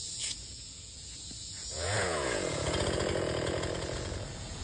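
Gas chainsaw revving up about two seconds in, then running at high speed.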